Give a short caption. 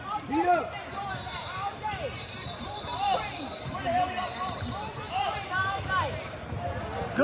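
Basketball being dribbled and sneakers squeaking on a hardwood court, with spectators' voices and shouts echoing in a large gym.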